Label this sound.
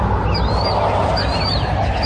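bird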